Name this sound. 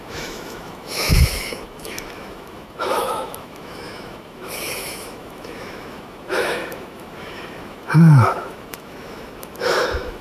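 breathing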